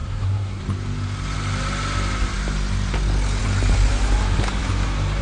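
Car engine running steadily, with a couple of light clicks as a car door is opened.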